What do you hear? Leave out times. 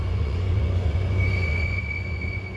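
Heavy road traffic on a steep descent.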